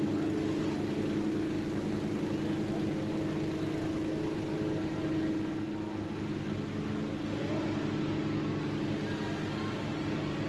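The small engine of a hot air balloon inflator fan running steadily, a constant low drone.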